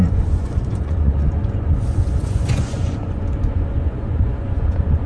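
Inside the cabin of a Mahindra XUV700 reversing slowly to park: a steady low rumble of engine and road noise, with a few faint clicks and creaks.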